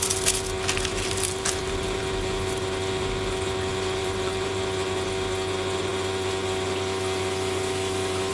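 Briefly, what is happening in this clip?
Steady hum of a small motor with a constant tone.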